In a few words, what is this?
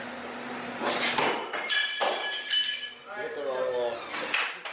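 glass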